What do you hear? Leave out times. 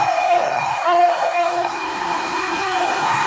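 A 6090 CNC engraving machine's spindle whining steadily as its small engraving bit cuts into a brass disc, over a hiss of cutting noise.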